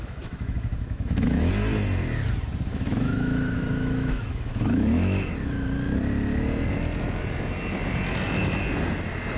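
Dirt bike engine heard from the rider's helmet, revving up and down several times as it is ridden along a trail, over a steady rush of noise.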